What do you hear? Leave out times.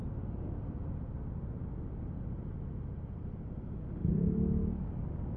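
Steady low rumble of a motorcycle riding across a bridge in traffic, engine and road noise together.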